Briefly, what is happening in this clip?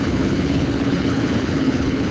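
Kawasaki Ninja 250R parallel-twin motorcycle engine running on the move over a steady rush of wind and road noise.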